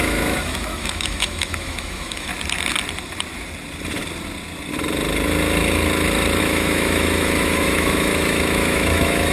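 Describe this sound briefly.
Rental kart engine heard from the kart on a wet track, with a low rumble underneath.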